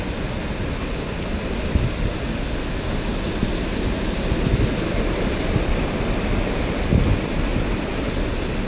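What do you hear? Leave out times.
Steady rushing of a fast mountain creek, with wind buffeting the microphone as a low, uneven rumble.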